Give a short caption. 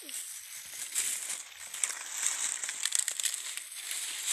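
Footsteps crunching through dry leaf litter and brushing through undergrowth, with a steady run of small crackles from leaves and twigs.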